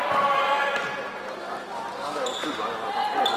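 Floorball game sounds: players and bench calling out over the play, knocks of sticks and ball, and two short squeaks of shoes on the court floor about two and three seconds in.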